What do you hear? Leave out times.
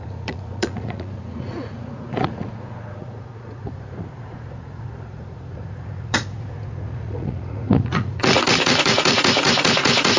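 Gunfire at targets.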